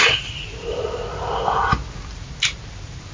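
Someone vaping: a breathy hiss cuts off just after the start, followed by a fainter breathy exhale and a single soft click.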